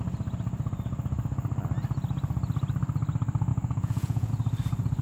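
A small engine idling steadily with a rapid, even pulse, with faint short bird chirps over it and a brief rustle about four and a half seconds in.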